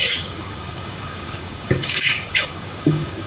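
Metal fork cutting through pizza crust and scraping a paper plate: two short scratchy scrapes about two seconds apart, then a few faint taps.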